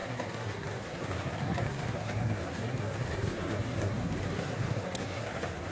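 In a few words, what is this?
thunder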